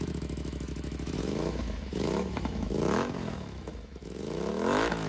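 Aprilia RS 457's 457 cc parallel-twin engine running through an Akrapovič superbike slip-on silencer held by hand on the header pipe. It catches and settles into a loud idle, then is blipped about five times, the revs rising and falling quickly each time.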